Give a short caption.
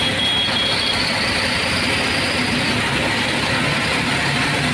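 Truck engine running steadily, heard from inside the cab, with an even wash of road and water noise as it creeps through flooded traffic.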